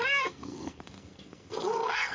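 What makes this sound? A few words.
cat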